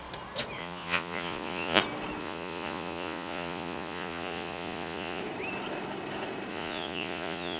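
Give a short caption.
Level-crossing barrier drives raising the booms.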